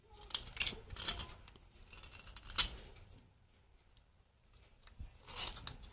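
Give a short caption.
Knife blade scraping powder off a hard bread bar, in bouts of quick rasping strokes with short pauses between.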